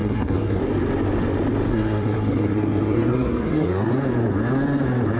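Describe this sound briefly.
Yamaha Blaster ATV's two-stroke single-cylinder engine running at trail-riding speed, heard close up from the machine itself. Its pitch rises and falls several times as the throttle is opened and closed.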